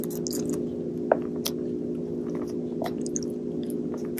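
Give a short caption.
A Shiba Inu chewing and nibbling a leaf of lettuce, faint, with irregular small crunches now and then.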